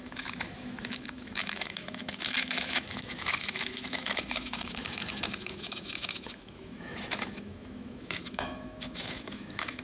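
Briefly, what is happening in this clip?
Small plastic-and-foil instant-coffee sachets crinkling and tearing as they are ripped open, squeezed and shaken empty, one after another.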